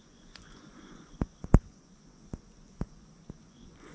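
A handful of sharp, short clicks and knocks from rod and reel handling in a boat while a lure is worked, uneven in spacing, the loudest about two seconds in. Behind them, a faint steady high chirring of insects.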